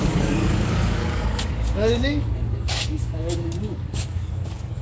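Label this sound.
speech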